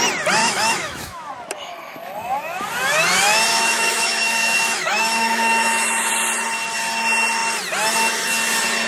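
Ryobi leaf blower's fan whine, revved up and down in quick pulses at first, then ramping up to a steady high pitch while blowing grass clippings off concrete. The pitch drops briefly twice, about four and a half and seven and a half seconds in, as the trigger is eased.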